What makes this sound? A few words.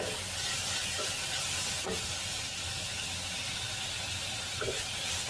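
stir-frying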